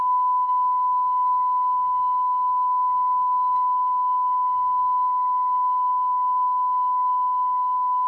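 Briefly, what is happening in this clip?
Steady 1 kHz line-up tone of the kind recorded with colour bars at the head of a videotape, used as the audio level reference.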